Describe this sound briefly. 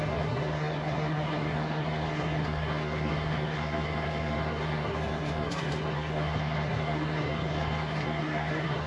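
Kubota compact tractor's diesel engine running steadily under load, with the PTO-driven rotary brush cutter spinning behind it.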